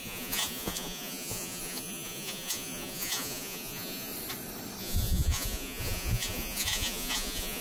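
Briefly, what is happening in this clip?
Footsteps crunching on a gritty marl cave floor.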